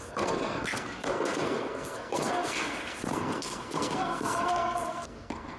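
Tennis ball being hit back and forth with racquets in a fast rally, a run of sharp pops about half a second to a second apart, each echoing in a large indoor tennis hall.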